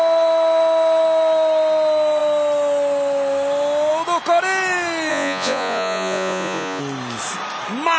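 A football commentator's long drawn-out goal cry, one high note held steady for about four seconds and then sliding down. It is followed by several shorter excited shouts, each falling in pitch.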